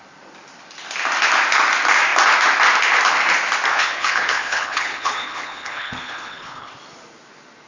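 Audience applauding, starting about a second in, loudest for a couple of seconds and then fading out.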